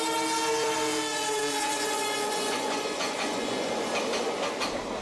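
Train horn sounding one long held chord that sags slightly in pitch and fades out about three seconds in, over the running noise of the train. Wheels clack over rail joints in a steady rhythm in the second half.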